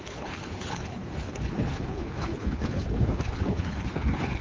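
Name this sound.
wind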